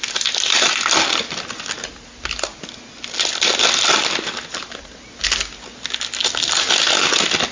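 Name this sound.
card pack wrapper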